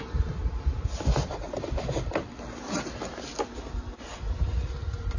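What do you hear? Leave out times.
Hard plastic body panels and the air-intake duct of a John Deere Gator UTV being handled and pried at, giving scattered clunks and scrapes.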